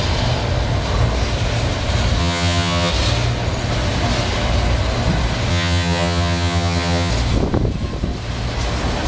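Freight train of enclosed autorack cars rolling steadily past, a continuous rumble of cars and wheels on the rails, with wind buffeting the microphone.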